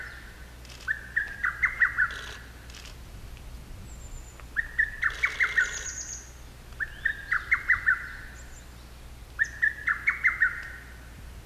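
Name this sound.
cuckoo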